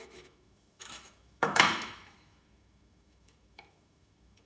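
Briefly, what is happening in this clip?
Tools being handled on a wooden workbench.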